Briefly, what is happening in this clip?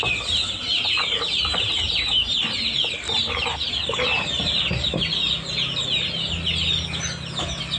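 Chickens peeping, a faint dense chatter of short high chirps throughout.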